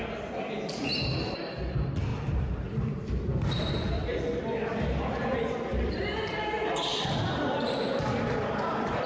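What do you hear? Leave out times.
Indistinct voices of volleyball players and onlookers echoing in a large gym, with ball strikes.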